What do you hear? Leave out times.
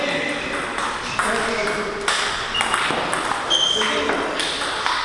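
Table tennis ball being struck back and forth in rallies.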